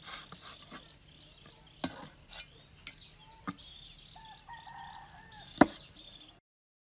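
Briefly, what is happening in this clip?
Large knife cutting raw pork on a wooden chopping board, the blade now and then knocking sharply on the wood, with chickens clucking and crowing in the background.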